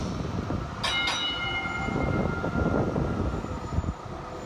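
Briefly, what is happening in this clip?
Melbourne trams rolling along street track at a stop, a continuous rumble of wheels on rails.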